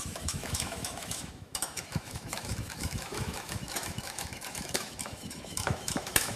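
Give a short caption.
Wire balloon whisk beating thick, just-cooked pastry cream in a stainless steel saucepan, working margarine into it. The wires rattle and scrape against the pan in quick, steady strokes.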